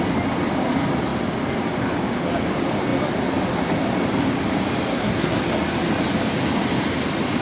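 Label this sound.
train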